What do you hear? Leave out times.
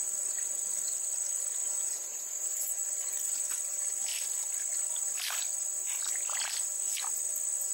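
Insects chirring in one steady, high-pitched chorus, with a few scattered faint clicks and knocks over it.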